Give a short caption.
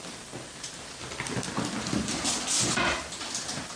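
Kittens scampering and tumbling on a hardwood floor and play mats: light patter with a few sudden knocks.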